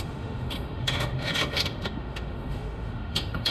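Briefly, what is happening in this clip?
Light metallic clicks and clinks of parts and fittings being handled, coming in scattered clusters over a low steady hum.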